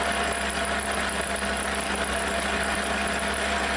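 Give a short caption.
Jensen No. 5 toy steam engine running steadily, driving a Pericaud toy workshop's overhead line shafts, pulleys and belts.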